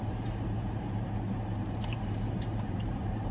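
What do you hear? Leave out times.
Steady low hum of a parked Dodge Challenger idling, heard from inside the cabin, with a few faint clicks of chewing and biting into a sandwich.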